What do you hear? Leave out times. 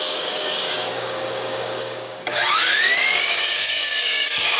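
A table saw running steadily while three plywood pieces are cut in turn, each cut a long hiss over the motor's steady hum.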